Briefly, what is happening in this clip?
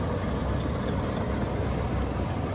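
Case IH 8260 Axial-Flow combine running steadily: a constant, heavy engine drone with a few steady tones held above it.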